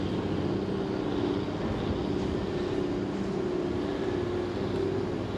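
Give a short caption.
Marine diesel engine running at a steady low drone, with a pulsing throb in its tone.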